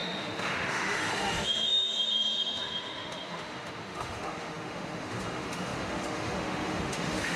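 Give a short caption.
Basketball game play on a wooden indoor court in a large hall: the ball bouncing repeatedly, with short high squeaks from players' sneakers on the floor. A commentator's voice comes in now and then.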